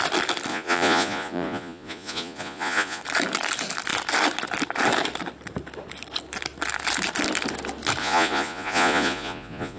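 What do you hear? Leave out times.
Foil trading-card pack wrappers being torn open and crinkled by hand.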